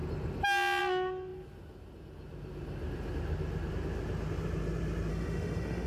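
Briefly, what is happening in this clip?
Diesel locomotive engine idling at a station.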